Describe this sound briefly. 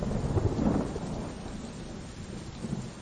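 Steady pouring rain with thunder rolling through it in several low rumbles.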